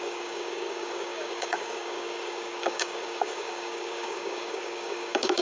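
Computer mouse clicks: two double-clicks, a single click, then a quick run of four clicks near the end, over a faint steady hum.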